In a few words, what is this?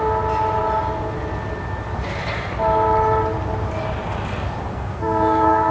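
train horn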